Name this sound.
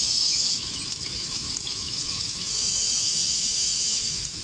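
scuba bubbles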